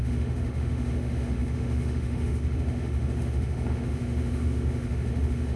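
A steady low rumble, a room hum with a faint tone above it and nothing else standing out.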